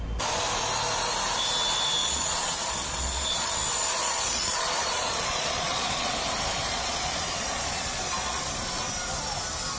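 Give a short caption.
An electric chop saw's blade cutting through an aluminium window profile.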